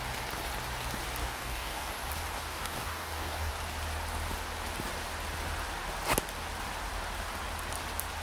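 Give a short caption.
Steady hissing wash of water.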